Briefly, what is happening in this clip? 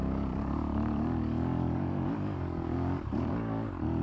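A Yamaha YZ250FX dirt bike's single-cylinder four-stroke engine is running under riding load. Its pitch rises and falls constantly as the throttle is opened and closed.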